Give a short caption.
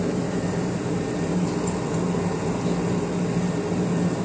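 A steel spatula clinking and scraping against an aluminium pressure-cooker pot while onions fry in oil.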